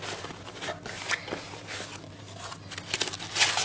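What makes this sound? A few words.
paper packaging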